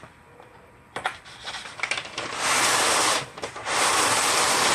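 Hand rubbing across kraft-paper backing: a few light taps and scrapes, then two long papery rubbing strokes of about a second each.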